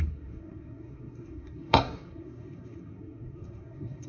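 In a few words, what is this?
knife sharpener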